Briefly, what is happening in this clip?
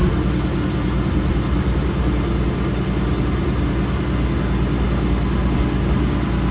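Diesel railcar's engine running steadily under way, with the low hum of the train in motion.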